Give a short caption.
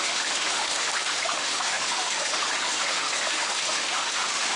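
Small shallow stream flowing steadily, an even rushing babble with light trickles and small splashes.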